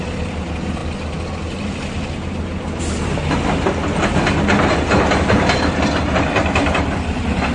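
Tata Hitachi tracked excavator's diesel engine running steadily. A rapid metallic clatter of rattles and clanks sets in about three and a half seconds in.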